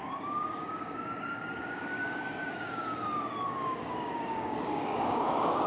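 Ambulance siren on a slow wail, its pitch rising for about two and a half seconds, falling for about two and a half, then rising again. It grows louder near the end as the ambulance approaches, with road noise swelling under it.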